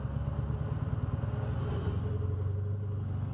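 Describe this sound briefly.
Scania R500 V8 truck engine with loud exhaust pipes pulling through town. Its low, heavy note rises and eases off several times, with brief dips between gears and a few sharp clicks.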